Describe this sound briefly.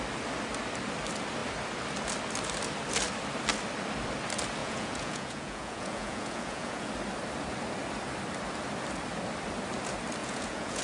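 Fast-flowing stream rushing over rocks: a steady sound of running water with a few brief, sharper splashes.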